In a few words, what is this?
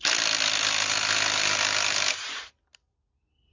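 impact driver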